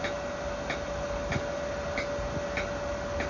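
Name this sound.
ticking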